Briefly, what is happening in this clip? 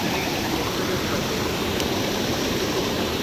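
Mountain stream rushing over rocks: a steady wash of running water.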